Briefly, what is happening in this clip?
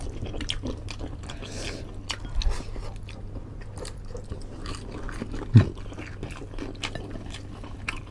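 Close-up eating sounds: two people biting, chewing and tearing whole fried chicken with their hands, with many small crunches and clicks. There are a few louder low knocks, and a steady low hum underneath.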